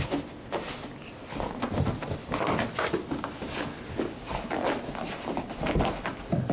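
Small wet dog rolling and rubbing itself on carpet: irregular rustling and scratching of fur and paws, with one louder scuffle about two and a half seconds in.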